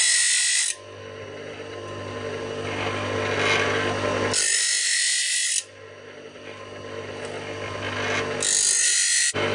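Small saw-blade sharpening grinder touching carbide saw teeth to its spinning diamond wheel: three bright grinding bursts of about a second each, roughly four seconds apart, with the grinder motor's low hum between them.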